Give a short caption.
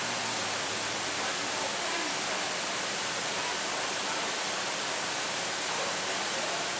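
Steady rush of running water from an indoor water feature, even and unbroken, with faint voices in the background.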